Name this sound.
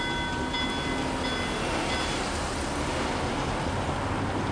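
bell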